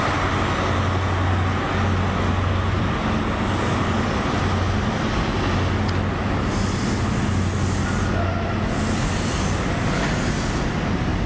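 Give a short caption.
A Class 43 HST power car's diesel engine gives a steady low drone as the train pulls slowly past under the station roof.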